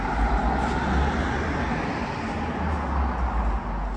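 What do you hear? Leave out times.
Road traffic: a motor vehicle passing.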